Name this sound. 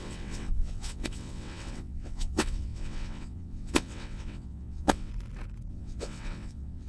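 knife cutting sand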